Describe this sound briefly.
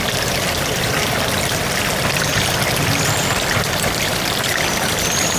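Steady running, trickling water.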